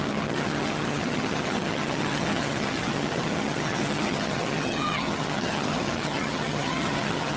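Heavy surf breaking on the beach, a steady unbroken wash of waves from a storm-roughened sea, with faint distant voices now and then.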